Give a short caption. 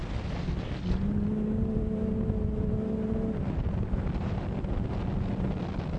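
Wind rushing over the microphone while travelling fast down a winding paved mountain road, with a steady low hum underneath.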